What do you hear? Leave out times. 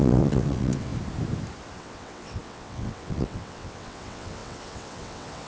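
Wind buffeting the microphone in repeated gusts.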